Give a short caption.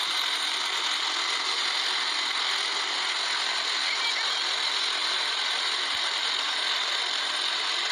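Helicopter running: steady turbine whine tones over rotor noise.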